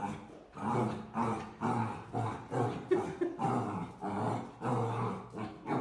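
A puppy barking and growling at its own reflection in a mirror, in short bursts about two a second.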